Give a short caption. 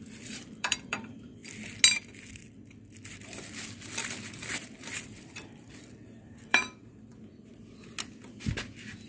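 Metal clinking and scraping of a wrench being worked on a motorcycle starter motor's mounting bolts.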